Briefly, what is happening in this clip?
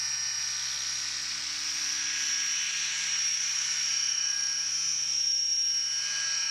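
Nitro-engined RC trick helicopter flying, its engine and rotors giving a steady high-pitched whine.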